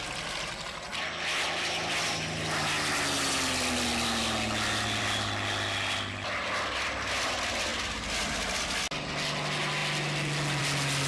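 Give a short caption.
Piston engines of a Focke-Wulf Fw 190 A-5 and a Messerschmitt Bf 109 E 'Emil' fighter running loud in low fly-bys, in a string of short passes. In each pass the engine pitch falls as the plane goes by, and some passes carry a high falling whine.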